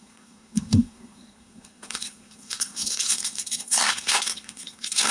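A single thump about a second in, then a Topps Holiday baseball card pack's foil wrapper crinkling and tearing open in several rips over the last four seconds.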